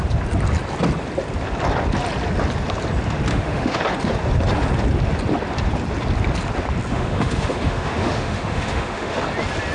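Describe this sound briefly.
Wind buffeting the microphone over the rush and slap of choppy water, with a few sharper gusts.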